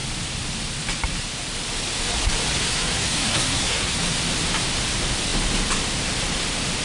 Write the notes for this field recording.
(description in English below), In de binnentuin van een woonblok staat een grote populier. De boom maakt een hard ritselend geluid. Een van de bewoonsters van dit blok vindt dit geluid prachtig en rustgevend. De populier is een natuurlijk geluid en maakt de stilte tastbaar. There's a large poplar tree in the courtyard of this residential block. The tree makes a strong rustling sound. An inmate of this building experiences this sound as beautiful and relaxing. The poplar is a natural sound and makes the silence palpable.